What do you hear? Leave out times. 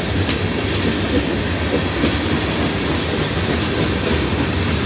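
Freight train cars rolling past.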